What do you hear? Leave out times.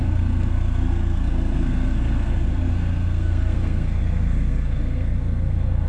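A 1994 John Deere 310D backhoe's diesel engine idling steadily, the sound mostly low-pitched and even throughout.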